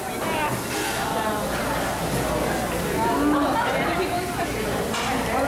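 Indistinct talking and chatter over a steady, noisy background din.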